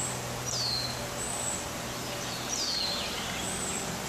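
A bird calling outdoors: two short high whistles about two seconds apart, each sliding down in pitch, with a few fainter high chirps between, over a faint steady low hum.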